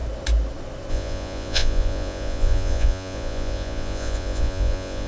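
Plastic model car kit parts being pressed together by hand: two sharp clicks about a second and a half apart, over dull bumps of handling against the tabletop.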